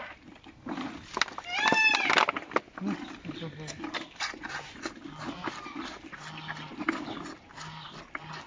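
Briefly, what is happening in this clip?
Moose calves suckling milk and chewing at a fence: wet sucking and smacking clicks throughout.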